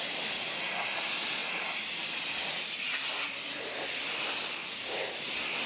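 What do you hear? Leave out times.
Pressure washer lance spraying a high-pressure water jet over a car's wheel, windows and door panels: a loud, steady hiss of water striking the bodywork and glass.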